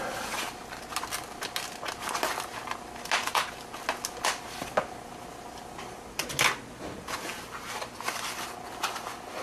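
Scissors cutting through packing tape and a foam wrap, a few sharp snips in the middle, then the thin foam sheet crinkling and rustling as it is unfolded by hand.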